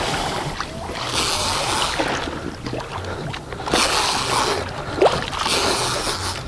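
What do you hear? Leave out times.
Sea water sloshing and slapping against a small outrigger boat's hull with wind on the microphone.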